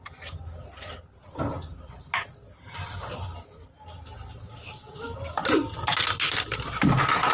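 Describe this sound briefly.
Hands handling bananas and their peels on a kitchen counter.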